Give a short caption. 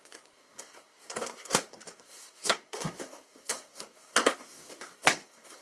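Large cardboard shipping box being worked open from the bottom by hand.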